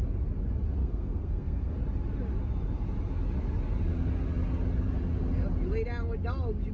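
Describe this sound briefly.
Steady low rumble of a car being driven, heard inside the cabin: road and engine noise.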